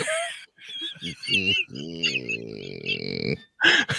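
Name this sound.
laughter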